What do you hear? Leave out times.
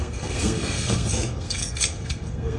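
Light rustling and clicking of a pressure relief valve and its thread-sealing tape being handled.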